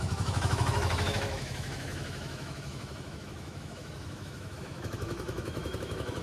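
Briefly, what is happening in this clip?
Street traffic.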